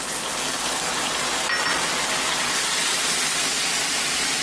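Diced apples and onions sizzling in a hot nonstick frying pan as apple cider vinegar is poured in and stirred with a spatula. The sizzle grows a little louder about two and a half seconds in. A brief clink about one and a half seconds in.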